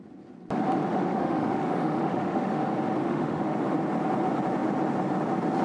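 Steady cabin noise inside a Boeing 747 airliner in flight: engine and airflow rush with a steady mid-pitched hum. It jumps suddenly louder about half a second in.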